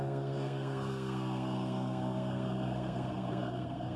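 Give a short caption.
Motor engine running steadily at one pitch.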